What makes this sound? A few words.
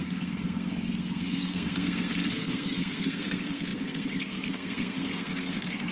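aircraft engine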